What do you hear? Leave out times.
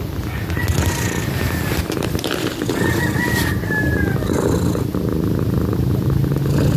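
A young tabby cat purring loudly and steadily, close to the microphone, with scattered clicks and rustles.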